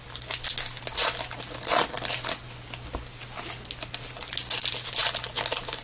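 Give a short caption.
Baseball card pack wrappers being torn open and crinkled by hand: an irregular run of sharp crackles and rips.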